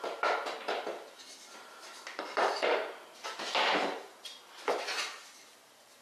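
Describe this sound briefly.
Pieces of primed MDF baseboard trim being handled: irregular wooden knocks and scrapes as they are pulled off the wall corner and set down on the vinyl floor.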